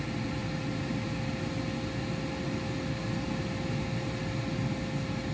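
Philips air fryer running on a 200-degree, 10-minute cook: its fan blowing with a steady whir and a constant mid-pitched hum.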